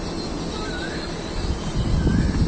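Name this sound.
birds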